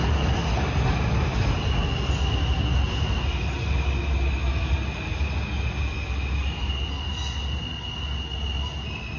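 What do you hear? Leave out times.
New York City Subway R160 train moving through the station.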